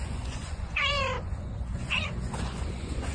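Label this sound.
cat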